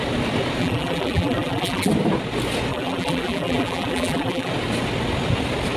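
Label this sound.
kitchen sounds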